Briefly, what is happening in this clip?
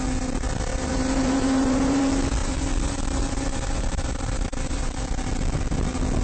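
Radical SR3 race car's motorcycle-derived four-cylinder engine under hard acceleration, heard from the open cockpit: the pitch climbs steadily and drops sharply at each upshift, several times over, with a steady rush of wind and road noise underneath.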